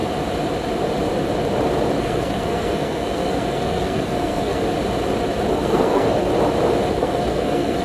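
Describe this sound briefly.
Light single-engine propeller airplane's engine and propeller droning steadily in flight, heard from on board.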